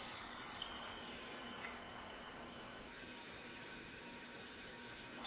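A steady, high-pitched tone from a spirometer sensor while a man blows out through it as hard and as long as he can for a forced vital capacity (FVC) test. The tone breaks off briefly about half a second in and stops near the end, when the exhalation ends.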